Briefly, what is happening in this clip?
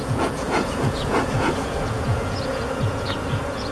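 Honeybees buzzing in a steady drone over an opened hive.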